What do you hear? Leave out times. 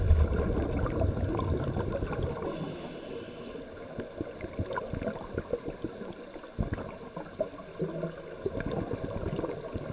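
Underwater scuba exhaust bubbles.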